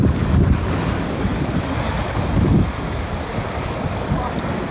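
Ocean surf breaking and washing up a sandy beach, with wind buffeting the microphone, gustiest in the first second.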